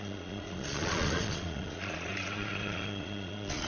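CNC tube bending machine bending a 16 mm tube without a mandrel: the bend die swings round under its drive, giving a steady low machine hum with soft mechanical whirring.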